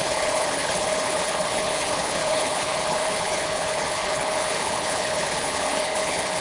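CNC wood router running steadily while its fine tapered bit carves a layered wood block: an even hiss with a constant high whine and a steady mid tone, cutting off abruptly at the end.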